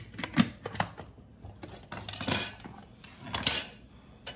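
Plastic clicks and knocks of a lid being seated onto an electric food chopper's bowl, then two short scraping clatters of kitchen utensils being moved on a wooden cutting board, and a last small click near the end.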